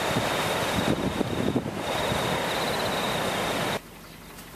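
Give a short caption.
Ocean surf washing onto a sandy beach, with wind buffeting the microphone and a faint steady high whine.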